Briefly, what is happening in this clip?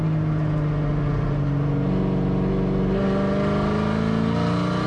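Camaro Z/28.R race car's 7.0-litre LS7 V8 heard from inside the cockpit at speed.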